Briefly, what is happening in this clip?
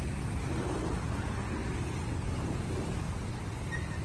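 Steady street traffic, with motorbikes and cars passing and a continuous low rumble.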